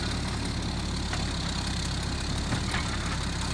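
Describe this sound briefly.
Automated side-loader garbage truck working at the curb, its diesel engine and arm hydraulics running.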